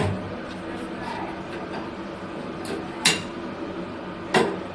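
A few sharp metallic clinks, the loudest a little past three seconds in: a wrench knocking against a chrome wall mixer's fittings as its nuts are tightened onto the wall.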